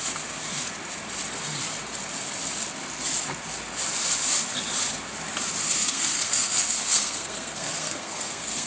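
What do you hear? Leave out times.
Plastic carry-out bag and paper food wrappers rustling and crinkling as trash is gathered into the bag.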